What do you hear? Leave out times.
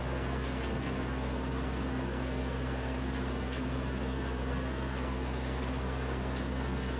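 Yanmar compact tractor's diesel engine running steadily under load as it drives across a hay field pulling a rake, its note holding even.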